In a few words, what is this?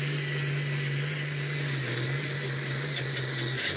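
tractor engine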